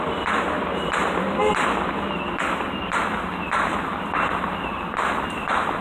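A steady series of sharp clicks or taps, roughly three every two seconds at a slightly uneven pace, each with a short ringing tail.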